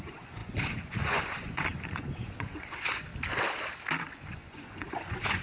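Irregular splashing and sloshing of shallow muddy water, a splash every half second to a second.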